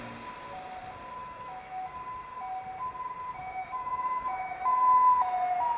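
Two-tone emergency-vehicle siren alternating between a high and a low note about twice a second. It grows louder to a peak about four and a half seconds in, then drops slightly in pitch as it passes.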